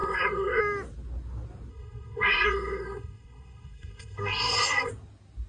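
A cat meowing three times, each meow drawn out for about a second. The first two hold a level pitch, and the last rises and then falls.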